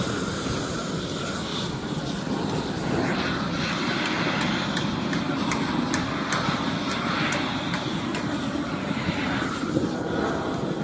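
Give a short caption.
Propane roofing torch running with a steady roar.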